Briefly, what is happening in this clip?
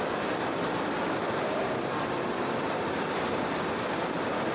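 Steady rushing background noise, even in level, with no distinct knocks or voices.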